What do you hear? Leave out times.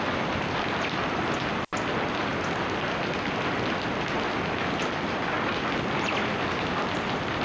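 Steady rain falling on rainforest foliage and a corrugated metal roof, a dense hiss of countless drops.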